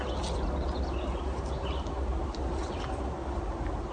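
Footsteps on a dirt woodland trail, a scatter of light crunches and taps, over a low steady rumble, with a few brief bird chirps in the background.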